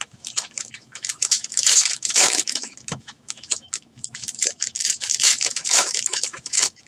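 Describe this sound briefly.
Foil trading-card packs being torn open and their wrappers crinkled by hand, in irregular bursts of tearing and crackling with short pauses between.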